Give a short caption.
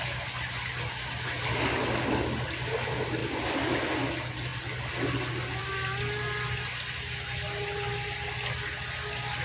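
Wind rushing and buffeting over the microphone. Under it, the faint hum of a Sky Surfer X8 RC plane's electric motor and propeller comes and goes in short stretches.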